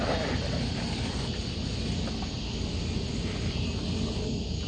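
A steady, high-pitched insect chorus chirring, easing off a little near the end, over a low rumble.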